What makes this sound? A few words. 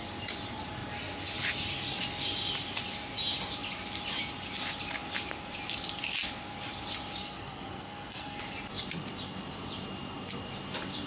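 pruning shears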